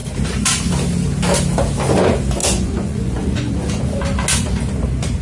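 Plastic front cover of a split air conditioner's indoor unit being slid sideways and pulled off its catches: several separate sharp plastic clicks and snaps.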